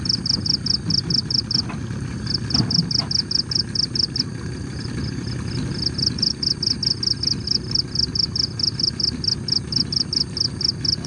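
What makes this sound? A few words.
insect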